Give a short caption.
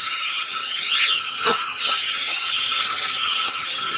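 Fiber laser marking machine engraving a metal plate: a high-pitched whine and buzz from its scanning head, shifting in pitch with quick sweeps as it traces the design.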